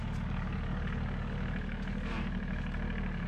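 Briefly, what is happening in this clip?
Farm tractor engine idling while it warms up in freezing cold.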